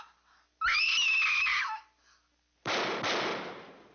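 A woman's scream, high and held for about a second, then a sudden loud bang about three seconds in that dies away over roughly a second.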